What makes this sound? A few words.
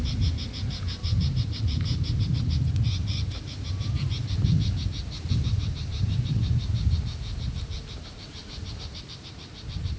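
wind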